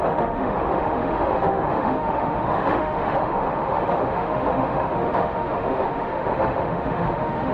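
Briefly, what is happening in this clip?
Diesel train running along the track, heard from inside the cab: steady running and rolling noise with a steady whine, and a few clicks of the wheels over the rail joints.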